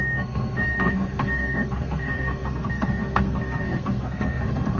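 Hydraulic excavator driving on its tracks. Its travel alarm beeps steadily, about one and a half beeps a second, over the low diesel engine, with clicks and rattles from the moving machine. The beeps fade near the end.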